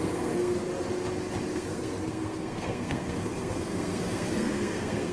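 An Enoden (Enoshima Electric Railway) train passing close by, its wheels rumbling and clacking over the rails as the cars go past.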